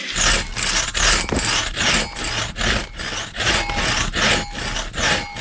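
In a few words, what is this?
crosscut saw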